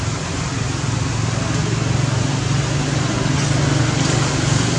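A steady low engine hum, growing gradually louder.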